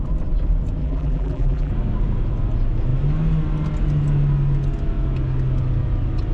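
Steady low road and engine rumble inside a moving car's cabin. About two and a half seconds in, a low humming note joins, steps slightly lower and fades out about three seconds later.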